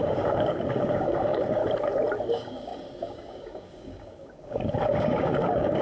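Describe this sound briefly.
Scuba diver breathing through a regulator, heard underwater.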